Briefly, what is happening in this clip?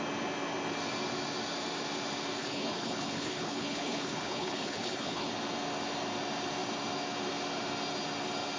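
Cam grinding machine running steadily with coolant flowing.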